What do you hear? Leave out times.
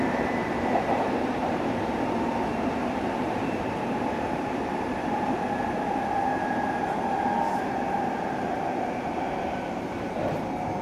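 Hanshin 1000 series electric train running at speed, heard from inside the car: a steady rumble of wheels on rail with a faint whine from its VVVF inverter and traction motors.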